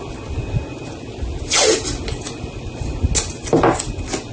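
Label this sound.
masking tape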